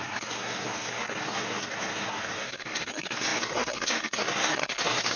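Building shaking in the 11 March 2011 Japan earthquake: a loud, continuous rumble and rattle with scattered sharp clatters that come thickest between about two and a half and four and a half seconds in.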